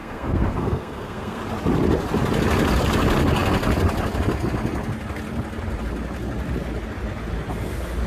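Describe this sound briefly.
Street ambience with wind rumbling on the microphone, and a vehicle passing on the road.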